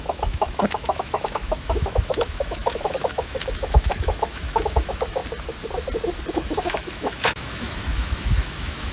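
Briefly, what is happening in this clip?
Chickens clucking softly in fast runs of short notes while they peck at beetles, with a few sharp pecking clicks.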